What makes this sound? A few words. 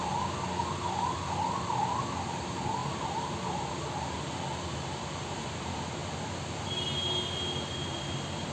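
siren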